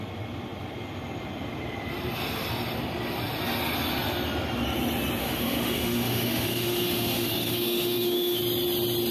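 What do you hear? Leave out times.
Electric TER multiple units running into a station. First a Régiolis draws nearer, growing louder, its motor whine falling in pitch as it slows. After a sudden break, a double-deck Regio 2N runs in close by.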